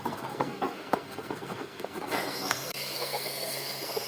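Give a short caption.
Workshop sounds: wooden pieces and hand tools clicking and knocking on a workbench.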